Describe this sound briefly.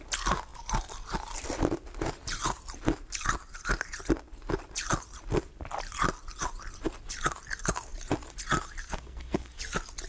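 Close-miked crunching and chewing of small pink food cubes eaten by the spoonful, a quick run of short crisp crunches that goes on throughout.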